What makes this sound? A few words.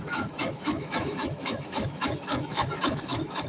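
boat engine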